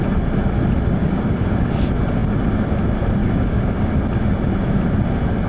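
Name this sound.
car interior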